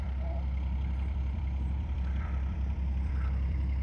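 A steady low engine rumble, with a few faint short high chirps over it.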